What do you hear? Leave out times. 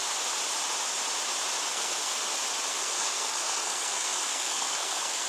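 Fast mountain creek rushing over boulders: a loud, steady whitewater rush.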